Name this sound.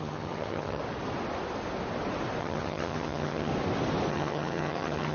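rushing water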